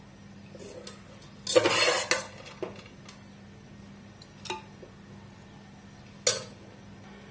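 Metal spoon scraping and knocking against an aluminium pot as parboiled basmati rice is spooned in, layering a biryani: one longer scrape about two seconds in, then three short knocks a couple of seconds apart.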